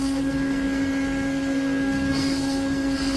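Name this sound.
CNC router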